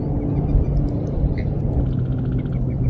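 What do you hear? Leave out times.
Open-water ambience: a steady low hum runs throughout.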